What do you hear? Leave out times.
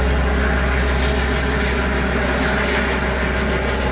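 Helicopter in flight, its rotor and engine making a steady drone.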